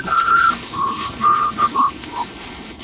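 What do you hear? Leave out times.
A person whistling a short tune.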